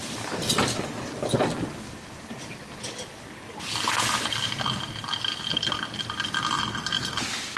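Pour-over coffee brewing into a stainless steel cup. There are a couple of light metal clinks, then a steady trickle of liquid with a faint ringing for about three and a half seconds as coffee drains through the paper filter, and a sharp knock near the end.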